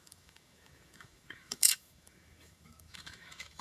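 Handling noise of small objects on a hard tabletop: a few faint scattered clicks and taps, with a sharper tap about one and a half seconds in and another just before the end.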